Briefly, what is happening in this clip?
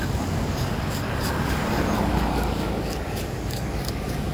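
Steady low rumble of road traffic, with short scraping clicks of a metal fish scaler rasping scales off a tilapia on a wooden chopping block.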